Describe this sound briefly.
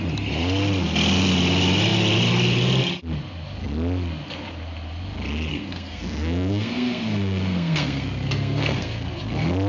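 Rock-crawler buggy engine revving up and down again and again under load as it crawls up a steep rocky slope.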